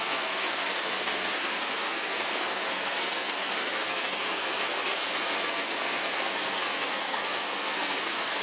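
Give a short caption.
Steady in-flight drone of a light kitplane's engine and propeller at cruise, mixed with wind noise, heard from inside the cockpit. It holds even throughout with a faint low hum under the rush of noise.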